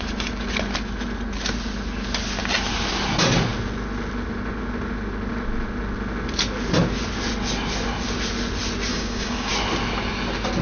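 An adhesive paper warning label being handled and pressed onto the steel door of a Square D breaker panel. There is a sharp knock on the metal about three seconds in, another a few seconds later, then a run of quick rustling strokes as the label is rubbed down flat.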